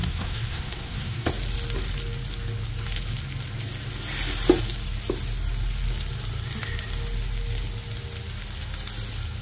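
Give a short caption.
Egg-and-Maggi noodle omelettes sizzling in oil on a non-stick tawa while a metal spatula cuts and scrapes through them against the pan, with scattered taps.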